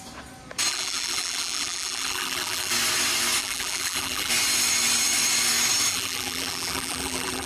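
A power tool or shop motor starts suddenly about half a second in and then runs steadily and loudly, after a few light knocks.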